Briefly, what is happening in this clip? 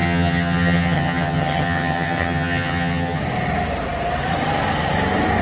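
Train wheels squealing on the rails as a train passes, a wavering high squeal over a rumble.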